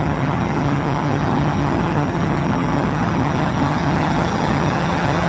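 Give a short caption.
Steady rushing outdoor noise with no distinct events, with a faint thin whine from the Parrot Anafi quadcopter's propellers as it hovers and turns on the spot.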